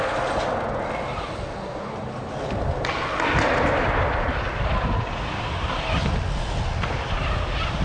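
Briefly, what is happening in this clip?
Dirt-jump bike tyres rolling over smooth concrete with wind rushing over the action camera's microphone, the rush rising and falling as the bike speeds up and slows through the bowls, with a few short thuds.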